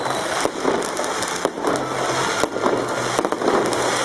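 New Year's fireworks going off: sharp bangs roughly once a second over continuous crackling. A high falling whistle from a firework dies away just after the start.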